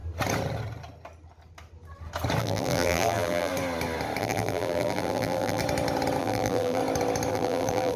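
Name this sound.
chainsaw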